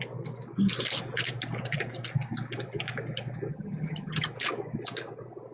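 Plastic nail polish swatch sticks clicking against each other and the metal swatch ring as they are pushed along it: a quick, irregular run of light clicks, the sharpest about half a second in.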